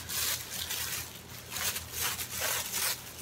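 Dull scissors cutting through a thin plastic grocery bag: a run of short, rasping snips mixed with the crinkle of the plastic.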